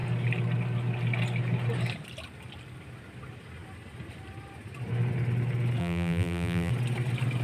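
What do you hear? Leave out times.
Top-loading washing machine agitating a tub of water and clothes, with its belt drive re-tightened.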